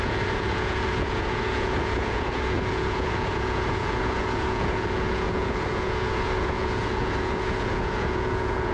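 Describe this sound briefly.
A motorboat under way, its engine running at a steady speed over a hiss of rushing water and wind.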